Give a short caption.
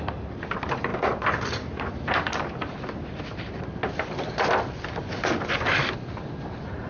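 Sheets of paper being handled and slid across a table.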